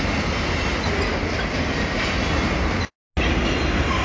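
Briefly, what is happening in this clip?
Freight train of covered grain hopper wagons rolling past close by: a steady, loud rolling noise of wheels on rail, heaviest at the low end.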